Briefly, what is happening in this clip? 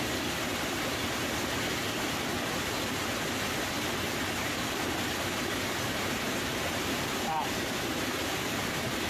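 Steady rush of a muddy stream running over rocks.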